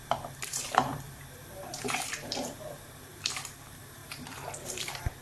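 Chopped cucumber pieces dropping into water, a scattering of small splashes and light knocks.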